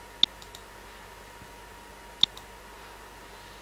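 Two computer mouse-button clicks about two seconds apart, each a sharp click followed by a fainter tick, over faint steady background hum.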